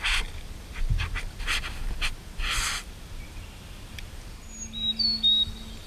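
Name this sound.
water splashing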